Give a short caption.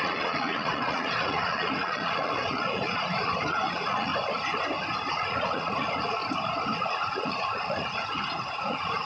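A small mountain stream cascading in little falls over rocks, making a steady rush of water.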